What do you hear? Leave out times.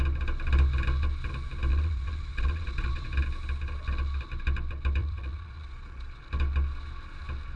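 A car driving along a gravel road, heard from a camera mounted on it: a strong low rumble of tyres and engine, with a steady mechanical whine above.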